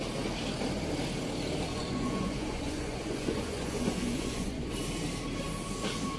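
Passenger train running along the track: a steady rumble of wheels on rails with scattered clicks over the rail joints and a faint thin wheel squeal now and then.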